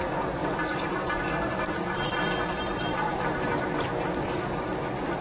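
Breadcrumb-coated chicken and potato cutlets shallow-frying in hot oil in a pan: a faint sizzle with scattered small pops and crackles.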